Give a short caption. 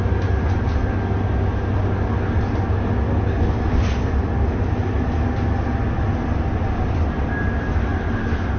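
Dennis Trident double-decker bus with a Cummins ISCe engine under way, heard from the lower deck: a steady low engine drone with a high axle whine over it.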